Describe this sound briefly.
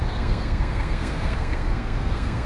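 City street ambience.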